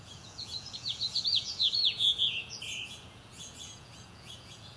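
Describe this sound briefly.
Songbirds singing.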